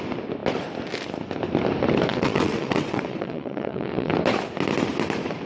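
Fireworks going off: a dense run of overlapping bangs and crackles, with louder clusters near the start, about two seconds in and about four seconds in.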